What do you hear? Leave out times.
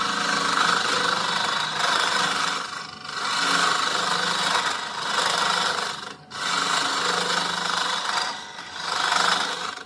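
Hollowing tool cutting inside a spinning oak burl on a wood lathe: a scraping, shaving noise that comes and goes with short pauses as the tool is pushed into the wood and eased off.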